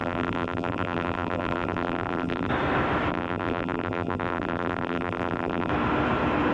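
Italo high-speed electric train running slowly through the station: a steady rumble with a constant high whine and a lower hum.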